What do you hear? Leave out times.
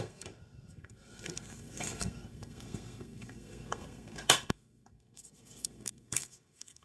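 Handling noise at a phone camera: scattered knocks, rubs and clicks.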